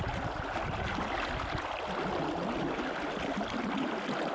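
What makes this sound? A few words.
river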